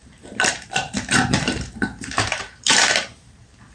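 Slurping the last of a taro bubble tea through a wide straw from a nearly empty plastic cup: a run of short crackling sucks, with one louder slurp about three seconds in.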